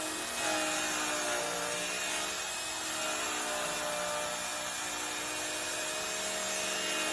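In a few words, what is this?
router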